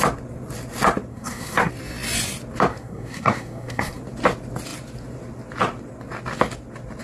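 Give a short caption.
Chef's knife cutting through red onion, ginger and mushrooms, each stroke ending in a sharp knock on a bamboo cutting board.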